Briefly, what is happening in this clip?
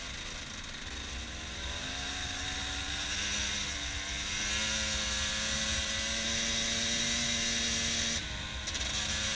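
KTM dirt bike engine riding along under throttle, its pitch climbing in repeated runs with short breaks between them as the rider shifts up and rolls off, over a heavy low rumble of wind on the microphone.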